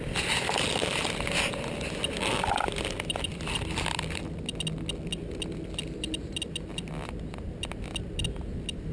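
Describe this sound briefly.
Plastic bag wrapped around a handheld Geiger counter crinkling and scraping as it is handled and set down in dry grass, with scattered sharp clicks. The loudest handling.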